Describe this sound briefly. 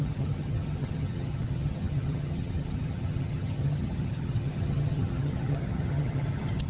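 Excavator's diesel engine running steadily at a constant speed, heard from inside the operator's cab.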